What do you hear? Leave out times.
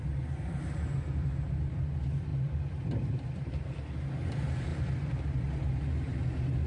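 A car driving steadily along a city road: a constant low rumble of engine and tyre noise.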